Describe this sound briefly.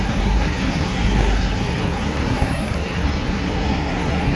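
Stagecoach double-decker bus driving past with its diesel engine running, over steady city-street traffic noise.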